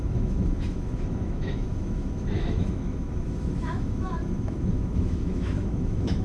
Kreuzberg, Berlin, Deutschland - tube
ride with Berlin tube, 2 stations, from "Kochstraße" southward. "h2 handyrecorder".
Berlin, Germany